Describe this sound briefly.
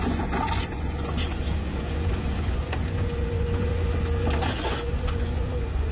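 Large crawler excavator's diesel engine running steadily under load with a constant hydraulic whine, while its ripper tooth tears through layered rock: irregular sharp cracks and clatter of breaking stone.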